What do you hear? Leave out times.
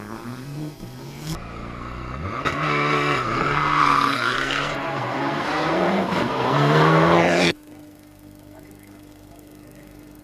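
Rally cars, among them a Mitsubishi Lancer, running flat out on a gravel stage. Each engine climbs in pitch through the gears and drops at each shift.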